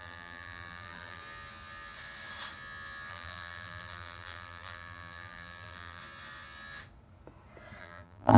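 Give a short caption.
Electric hair clippers running with a steady buzz while cutting a man's hair.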